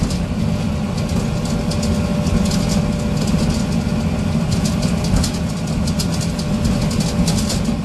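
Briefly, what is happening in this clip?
Scania N94UB bus's diesel engine running, heard from inside the passenger saloon as a steady low drone with faint tones that drift slightly in pitch.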